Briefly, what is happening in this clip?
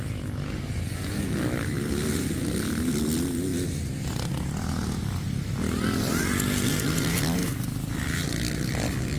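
Motocross dirt bikes racing over the track, their engines revving up and down as they take the jumps, over a steady low rumble.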